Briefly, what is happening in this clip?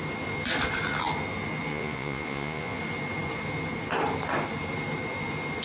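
Sharp clicks and taps of a small plastic tub and its lid being handled, several times in pairs.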